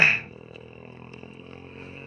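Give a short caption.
Small motorcycle engine running steadily at low revs while riding a dirt track.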